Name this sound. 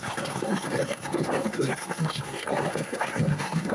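stream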